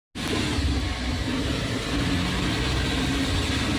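Steady engine and road rumble heard inside the cabin of a moving vehicle. It starts suddenly about a third of a second in, after a brief dropout.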